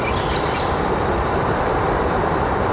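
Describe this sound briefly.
Songbirds.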